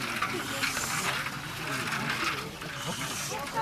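Water sloshing and splashing as several gold pans are swirled and dipped in a shallow stream, in uneven swells, under faint background chatter.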